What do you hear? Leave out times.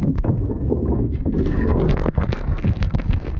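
Boat moving through the sea: loud, irregular rushing and splashing of water against the hull, with heavy low rumble.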